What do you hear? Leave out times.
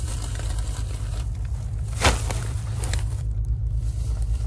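Plastic grocery bags rustling and crinkling as they are loaded into a car's cargo area.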